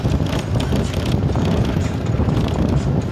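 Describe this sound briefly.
Steady rumble of a moving vehicle on the road, with wind buffeting the microphone and scattered light knocks and rattles.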